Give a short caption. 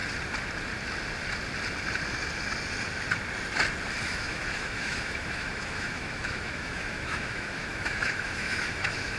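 Rushing river water around an inflatable raft drifting through riffles: a steady hiss, with a few small clicks scattered through.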